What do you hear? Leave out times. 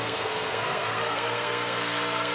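Supercharged engine of a pro stock four-wheel-drive pulling truck at full throttle under load.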